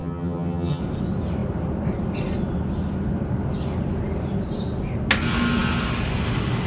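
2000 Bryant 2-ton heat pump outdoor unit with a Copeland reciprocating compressor, starting up in heat mode: a steady low hum, then a sharp click about five seconds in, after which a louder, even rushing noise builds.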